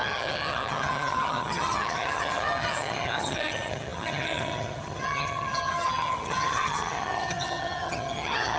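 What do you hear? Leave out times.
Indoor futsal being played on a hard sports-hall court, with the ball being kicked and bouncing on the floor, shoes squeaking, and children's voices calling out, all echoing in the hall.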